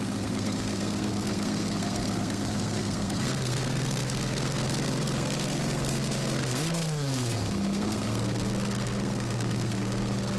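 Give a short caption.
Ford Falcon engine running, heard close at the tailpipe and very loud.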